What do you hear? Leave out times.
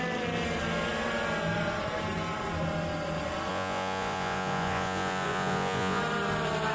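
DJI Phantom 2 Vision+ quadcopter's four electric motors and propellers running as it hovers low.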